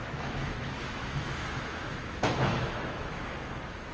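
Ice hockey play on a rink: skates scraping over the ice, with one sharp crack of an impact about two and a half seconds in.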